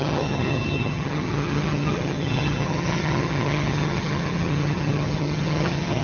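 Steady low rumble of road traffic, with a few faint, brief high-pitched tones.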